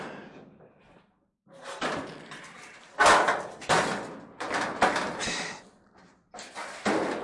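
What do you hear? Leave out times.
White Westinghouse clothes dryer drum being worked back into its sheet-metal cabinet: a run of metal scrapes, bumps and knocks.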